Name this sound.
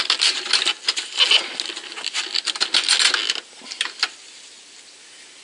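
heater mechanism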